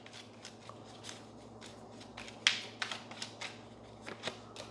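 A tarot deck being shuffled by hand: an irregular run of soft card clicks and flutters, the strongest a little after two and a half seconds in.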